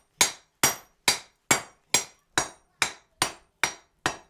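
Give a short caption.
Hand forging.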